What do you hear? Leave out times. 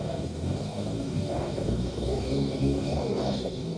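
13B multi-side-port rotary engine breathing through a 48 mm carburetor, revving up and down under load as the car pulls out.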